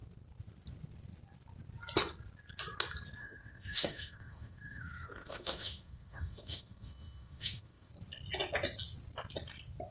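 A person eating instant noodles: slurping, chewing and the odd click of a fork or spoon against the plate in short separate sounds. Over it runs a steady high-pitched whine.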